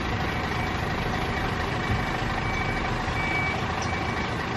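Loaded dump truck's reverse alarm beeping: short, evenly spaced high beeps about every 0.7 seconds, faint at first and clearer from about halfway, over the truck's steady engine running.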